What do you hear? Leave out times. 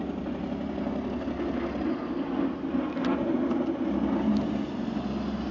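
Snow plow trucks and cars passing on a snow-covered highway.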